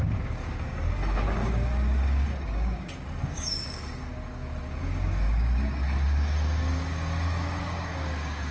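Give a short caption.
Garbage truck's diesel engine running.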